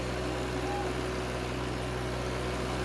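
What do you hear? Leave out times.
Farmtrac 60 tractor's diesel engine running steadily under heavy load while dragging two harrows.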